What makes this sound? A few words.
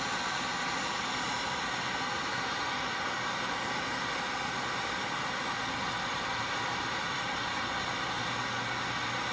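gas torch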